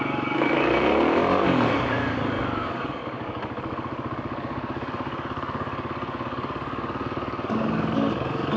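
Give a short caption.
A vehicle on the road: steady engine and road noise.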